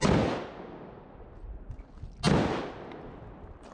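Two shots from an AK-pattern rifle, about two seconds apart, each followed by a fading echo.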